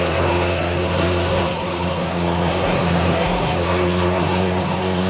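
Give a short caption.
Petrol brush cutter running at high revs while cutting tall grass.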